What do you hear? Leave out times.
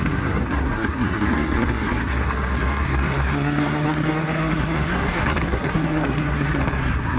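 Onboard sound of a Raket 120 two-stroke kart engine racing on a wet track.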